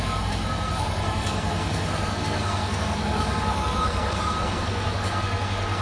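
Class 67 locomotive's two-stroke V12 diesel engine running loud as the locomotive moves past close by. It gives a deep steady drone with a steady high whine over it.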